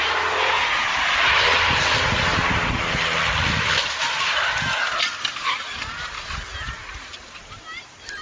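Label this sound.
propeller aircraft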